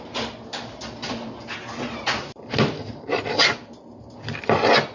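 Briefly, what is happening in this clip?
Kitchen clean-up at a countertop: irregular knocks, clatters and scraping as a plastic cutting board and colander are handled and the wet counter is wiped down.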